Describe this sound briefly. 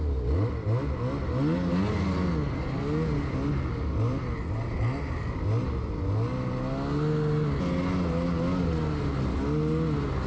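Snowmobile engine running under load while being ridden, its pitch rising and falling over and over as the throttle is opened and eased.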